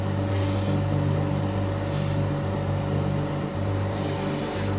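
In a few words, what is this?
airbrush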